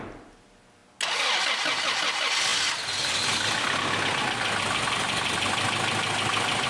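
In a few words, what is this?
car engine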